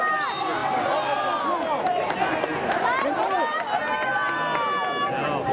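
A crowd of spectators yelling and cheering over one another, with one voice holding a long high shout about three and a half seconds in.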